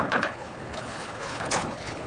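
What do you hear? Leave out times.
A long screwdriver scraping and prying hardened old expanding foam out of a rusted car body cavity, the C-pillar of a 1974 VW Super Beetle: irregular rasping scrapes and crunches, coming in quick runs with short pauses.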